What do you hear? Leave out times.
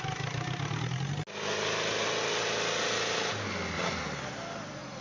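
Mahindra Arjun 605 DI tractor's diesel engine running hard under load while it pulls a disc harrow.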